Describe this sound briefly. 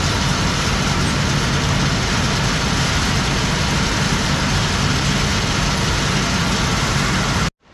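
A loud, steady running engine or machine.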